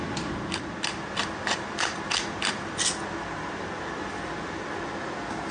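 A quick, irregular run of about eight sharp clicks, then one louder click near the end, over a steady low hiss.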